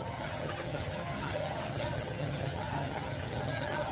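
Busy outdoor market bustle: many distant voices of shoppers and vendors talking at once, with scattered small clicks and knocks. A low steady rumble in the background grows stronger about halfway through.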